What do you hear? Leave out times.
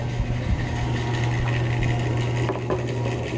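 A few knocks as the wooden workpiece is set on the table.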